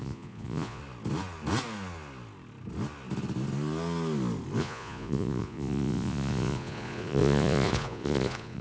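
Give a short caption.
Yamaha YZ250X two-stroke dirt bike ridden over logs, its engine revving up and dropping back again and again, with occasional knocks and clatter from the bike.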